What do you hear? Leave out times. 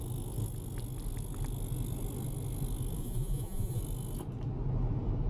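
Small benchtop ultrasonic cleaner running.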